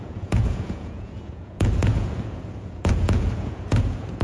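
Kerala temple-festival fireworks: seven loud firework blasts in an uneven sequence, some in close pairs, each followed by a rumbling echo.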